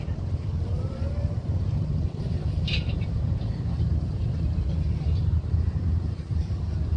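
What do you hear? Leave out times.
Wind buffeting a phone's microphone: a heavy, uneven low rumble.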